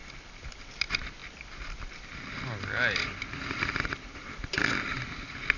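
A man's drawn-out exclamation about halfway through, over a steady low wind rumble on the camera's microphone, with a few short handling clicks and a breathy burst near the end.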